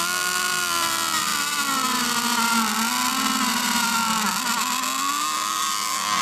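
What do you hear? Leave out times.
Engines of several radio-controlled racing boats running out on the lake, their whine rising and falling in pitch as they race laps, a few engines overlapping.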